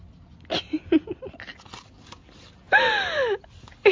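Non-word human vocal sounds: a few short sounds about half a second in, a loud falling cry about two and a half seconds in, then short choppy syllables near the end.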